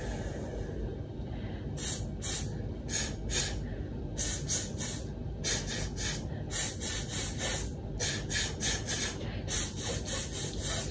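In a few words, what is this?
breathing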